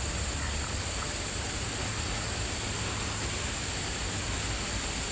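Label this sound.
crickets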